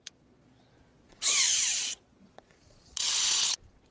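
Baitcasting reel's drag buzzing in three short bursts, about half a second each, as line is pulled off the spool, with a couple of small clicks before.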